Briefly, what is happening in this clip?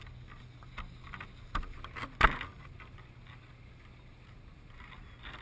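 Seawater splashing and slapping against a GoPro housing floating at the surface on a fishing line.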